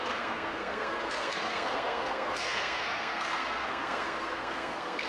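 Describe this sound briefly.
Ice hockey play on a rink: skate blades scraping and carving the ice in swelling hisses, with a few sharp clacks of stick on puck.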